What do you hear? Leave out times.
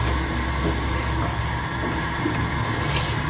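Wooden spoon stirring beef korma in a pot with freshly added water, the watery gravy sloshing, over a steady low hum.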